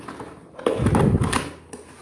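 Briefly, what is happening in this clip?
Cardboard router box being slid open and handled by hand: scraping and rustling of cardboard against cardboard in irregular bouts, with a few louder rubs and knocks.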